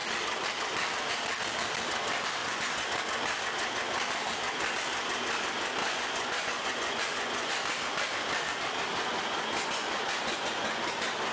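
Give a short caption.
1925 John Deere Spoker D's two-cylinder engine running steadily at idle, with a fast, even beat of firing pulses.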